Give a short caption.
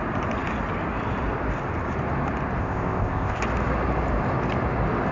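Steady outdoor background noise with a few faint clicks and scrapes of a plastic fork cutting a crepe in a foam takeout box.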